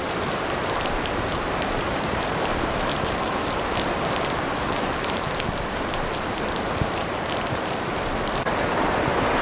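Heavy rain on a flooded street: a steady hiss with close drops striking as sharp ticks. Near the end the sound changes abruptly to the deeper, steady rush of churning floodwater.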